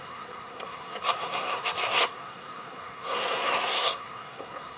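Hand scraper drawn along the grooves of a wooden table leg, scraping out old finish and debris in two scratchy strokes, each about a second long.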